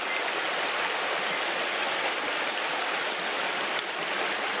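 A shallow mountain stream running over rocks close by: a steady, even rush of water.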